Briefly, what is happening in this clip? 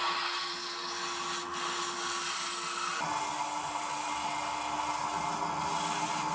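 Wood lathe running with a steady motor hum while a turning tool cuts the spinning areca root, shavings scraping off continuously.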